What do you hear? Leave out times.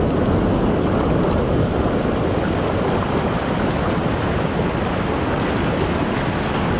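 River rapids rushing loudly and steadily, a dense churning of water.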